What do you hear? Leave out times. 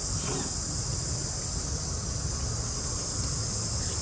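Steady, high-pitched chorus of insects, a continuous shrill buzz with no pause.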